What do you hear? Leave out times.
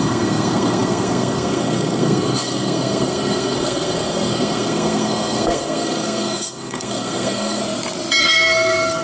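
Heavy diesel trucks and other traffic labouring up a steep mountain road, engine pitch rising and falling as they pull.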